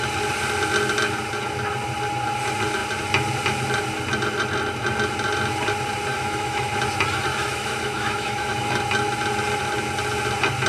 ferry boat railing vibrations, Istanbul
contact microphone placed on the railing of a ferry boat
22 February 2010, 14:43